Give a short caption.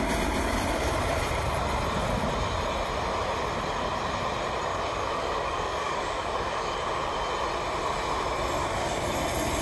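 The Royal Scot, a three-cylinder 4-6-0 steam locomotive, approaching and passing at speed with a train of coaches.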